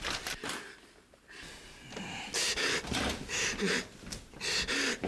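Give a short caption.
A man gasping and breathing hard in ragged, partly voiced breaths.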